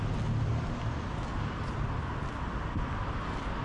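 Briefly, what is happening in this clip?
City street traffic.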